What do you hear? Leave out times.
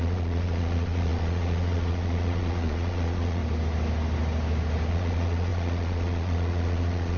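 Large sawmill band saw running with a steady, loud low hum, its blade sawing a thick slab off a big log.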